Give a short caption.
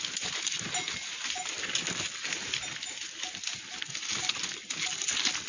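Bells on a flock of sheep and goats clinking on and off as the animals walk, with many small clicks of steps on stones.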